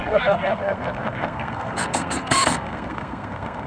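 People near the microphone talking, then a short breathy laugh about two and a half seconds in, over steady outdoor background noise.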